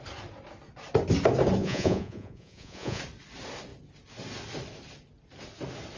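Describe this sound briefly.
Foam packing and plastic wrap being worked off a large electric countertop oven: irregular rubbing, scraping and rustling, with several knocks as the heavy oven is shifted on a tiled floor.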